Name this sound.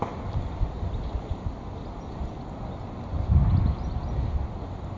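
wind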